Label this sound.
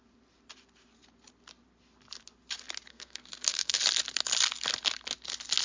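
card pack wrapper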